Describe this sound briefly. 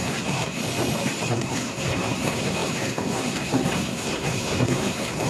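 Old black single-cylinder stationary diesel engine, a Ruston type, running steadily while belt-driving a wood-cutting band saw: a loud, even clatter and hiss with a faint steady high whine over it.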